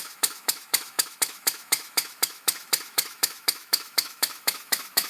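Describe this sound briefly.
Lister A single-cylinder stationary engine running steadily, driving the generator that powers the lights.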